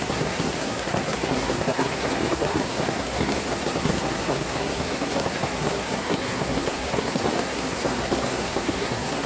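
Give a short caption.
Heavy rain pouring steadily onto a wet paved street, a dense, even hiss of countless drops.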